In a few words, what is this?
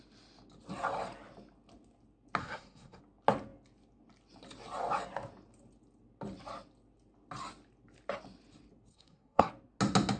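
stirring pot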